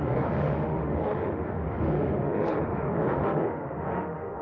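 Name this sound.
jet engine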